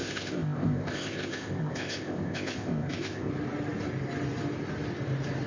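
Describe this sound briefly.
Motorcycle engine running steadily with road and wind noise while riding in traffic.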